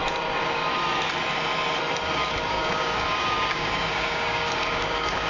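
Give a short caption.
Battery-powered motor and plastic gearing of a Hot Wheels Super Ultimate Garage running steadily, turning the orange spiral car elevator. It makes a steady whir with several held tones and faint ticking.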